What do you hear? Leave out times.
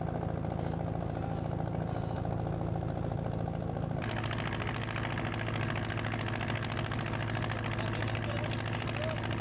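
Boat engine running steadily with a low, even hum.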